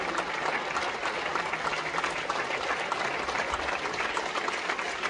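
Theatre audience applauding steadily: many people clapping together at a curtain call, standing.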